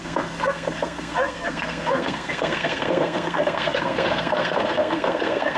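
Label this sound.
dog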